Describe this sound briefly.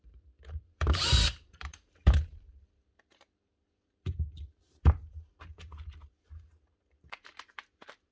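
Cordless drill-driver running in several short spurts as it backs out the screws of an impact driver's plastic housing.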